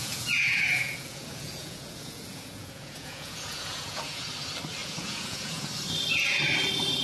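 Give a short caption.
Puris deep-frying in hot oil in an iron kadhai, a steady sizzling hiss as they are turned with a wire skimmer. Three short shrill calls cut through it.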